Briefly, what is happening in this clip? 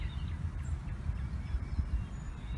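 Outdoor ambience.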